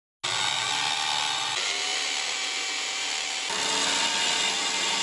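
Electric drill boring into a plastered wall, running steadily with a motor whine; it starts about half a second in.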